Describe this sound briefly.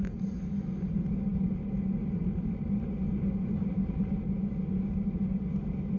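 Steady wind rush and tyre roar from a road bicycle riding on asphalt at about 22 mph, with a strong low hum.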